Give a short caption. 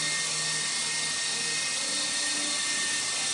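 A Lama micro radio-controlled helicopter's electric motors and rotors spinning up.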